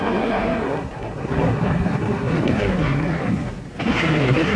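Rumbling noise of a bombing raid, then a sudden bomb explosion about three and a half seconds in.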